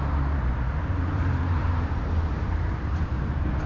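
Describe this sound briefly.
Road traffic with a motor vehicle engine accelerating.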